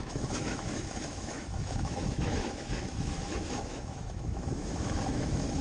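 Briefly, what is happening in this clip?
Snowboard sliding and carving down packed snow.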